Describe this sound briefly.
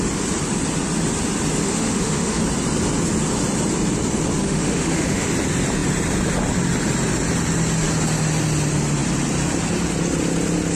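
Road traffic heard from a moving motorcycle: steady engine and road noise.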